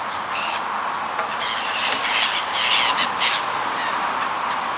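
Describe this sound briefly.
A flock of birds over the water calling again and again, many short calls overlapping, over a steady background hiss. The birds are going mental over bait thrown into the lake.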